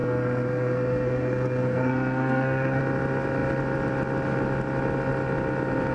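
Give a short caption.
Kawasaki Z1000's inline-four engine running at a steady cruising pace through a four-into-one exhaust, heard from the rider's seat.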